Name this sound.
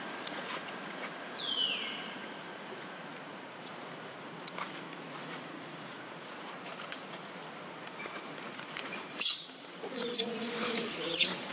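monkey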